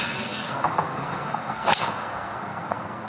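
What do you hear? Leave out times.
Two golf drivers striking the ball off the tee.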